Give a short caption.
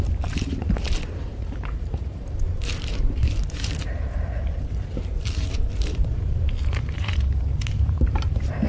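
Fingers mixing rice with baingan masala on a metal plate, giving soft squelching and small clicks.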